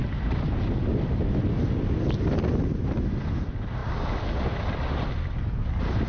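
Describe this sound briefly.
Heavy wind buffeting the microphone of a skier moving fast downhill, with the hiss and scrape of skis carving on groomed snow swelling with each turn.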